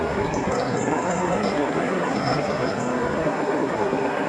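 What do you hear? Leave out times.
Steady industrial roar with a low, even hum from the nuclear power station's plant.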